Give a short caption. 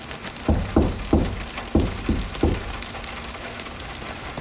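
Steady background hiss, broken by three bouts of heavy knocking, several blows each.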